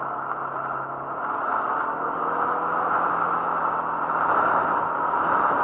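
Kymco MXU 300R quad's single-cylinder four-stroke engine running as the quad is ridden along a dirt track and picks up speed. A steady rush of ride noise lies over the engine, growing louder from about halfway through.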